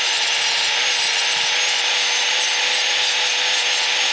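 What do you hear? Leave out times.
Handheld corded power tool cutting 1¼-inch steel square tubing.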